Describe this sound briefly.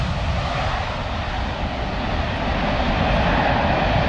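Boeing 787 Dreamliner's twin Rolls-Royce Trent 1000 turbofans at takeoff power, a steady jet roar as the airliner lifts off and climbs steeply away. The highest hiss fades as it gains height.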